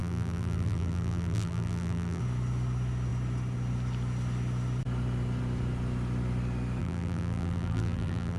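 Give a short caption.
Fishing boat's engine running steadily, a constant low drone.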